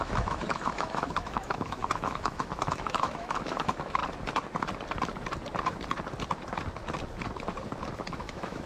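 Hooves of several ridden horses clip-clopping on an asphalt road, many hoofbeats overlapping in a quick, uneven patter.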